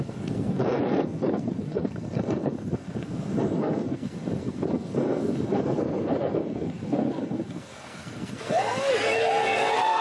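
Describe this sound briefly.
Wind buffeting the microphone in irregular gusts.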